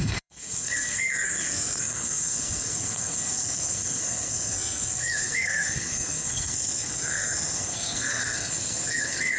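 Rural field ambience: a steady high-pitched insect drone, with a bird repeating the same short call about every four seconds and a few softer calls between. It begins after a brief dropout about half a second in.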